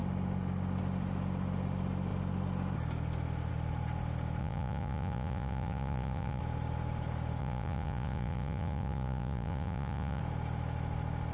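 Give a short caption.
1981 tractor's engine running steadily.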